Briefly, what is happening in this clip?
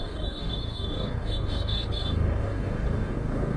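Bajaj Pulsar RS 200's single-cylinder engine running steadily on the move, with road and wind noise.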